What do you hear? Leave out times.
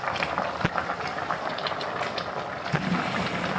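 Chicken adobo's soy-and-vinegar sauce boiling hard in an open stockpot on a gas stove: steady bubbling with many small irregular pops and crackles as the sauce reduces.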